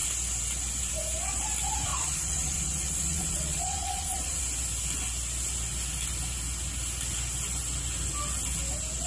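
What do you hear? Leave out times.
Prestige Svachh pressure cooker on a gas burner, boiling under pressure with a steady high hiss.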